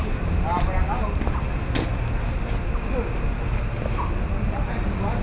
BiHu Park, Taipei City - Sitting on a park bench high
Sitting on a park bench high, Frogs sound, Aircraft flying through